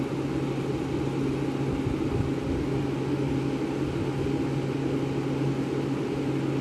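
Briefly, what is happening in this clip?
Vintage Fedders room air conditioner running on super cool: a steady hum from its rotary compressor, which the owner takes by its sound for a Rotorex, under the even rush of the blower fan.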